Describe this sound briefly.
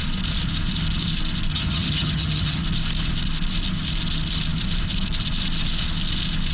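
A boat's outboard motor running steadily under way: a constant low engine hum with an even hiss above it.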